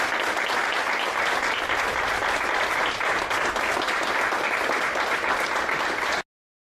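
A small audience applauding steadily, with dense overlapping hand claps. The applause cuts off abruptly about six seconds in.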